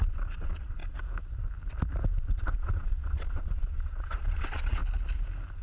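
Wind buffeting the microphone of a pole-mounted camera as a steady low rumble, with a snowboard's base and edges scraping and hissing over snow in short bursts.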